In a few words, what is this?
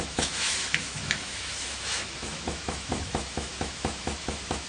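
coloured pencil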